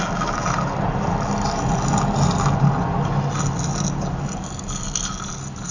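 Close-miked mouth sounds of nibbling a spoolie brush: its bristles scraping and clicking against teeth and lips in a dense, crisp crackle.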